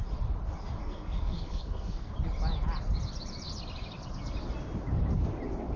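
Wind rumbling on the microphone, with small birds chirping and calling in the background.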